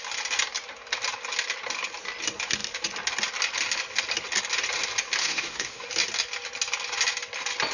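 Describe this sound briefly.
Double Alpha Mr. Bullet Feeder running: a rapid, continuous metallic clatter of bullets tumbling and clinking in the rotating hopper, over a steady motor hum.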